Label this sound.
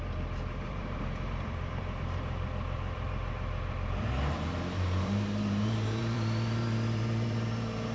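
truck engine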